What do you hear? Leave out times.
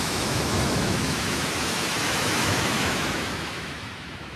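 Small sea waves breaking and washing up a pebble beach.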